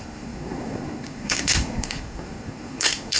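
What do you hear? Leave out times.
Pliers snapping resin support struts off a washed SLA 3D print.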